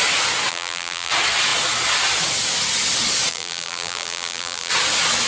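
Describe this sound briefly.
Forced-air pet dryer blowing through a hose nozzle onto a dog's coat: a steady rushing hiss of air with a faint steady whine, swelling and easing slightly.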